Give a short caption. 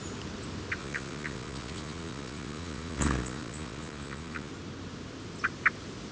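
Birds feeding on scattered seed on the ground: scattered short high chirps and ticks.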